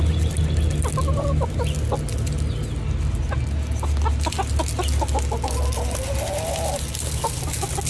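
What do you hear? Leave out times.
Domestic chickens clucking.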